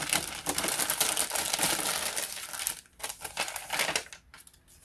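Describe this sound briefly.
Paper and packaging crinkling and rustling as hands rummage through an opened shipping box for the receipt.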